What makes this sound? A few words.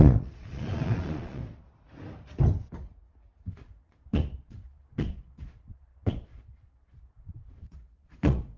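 knocking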